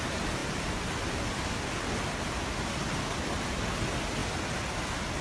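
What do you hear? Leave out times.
Muddy floodwater rushing down a swollen river: a steady, even rush with no breaks.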